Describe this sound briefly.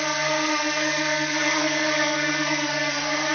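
DJI Mini 2 quadcopter drone hovering.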